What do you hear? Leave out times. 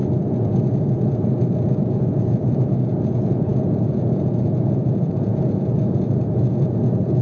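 Airbus A330 airliner in cruise flight, heard inside the passenger cabin: a steady, low rushing hum of engines and airflow that does not change.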